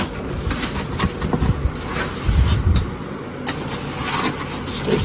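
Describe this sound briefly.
Foam takeout clamshell boxes being opened and handled: scattered squeaky clicks and knocks.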